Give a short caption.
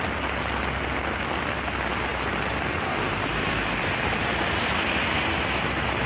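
Steady rain falling, an even hiss, with a low rumble underneath.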